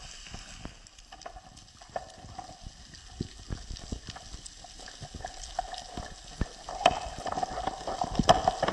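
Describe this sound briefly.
Underwater water noise picked up by the diver's camera: water rushing and bubbling, with scattered sharp clicks.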